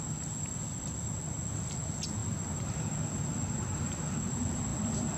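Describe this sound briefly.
Outdoor ambience: a steady, high-pitched insect drone over a low, steady rumble, with a few faint clicks.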